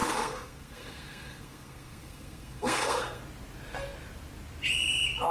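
A woman's hard breaths out from the effort of push-ups: two sharp exhalations about three seconds apart. A short, steady high tone sounds near the end.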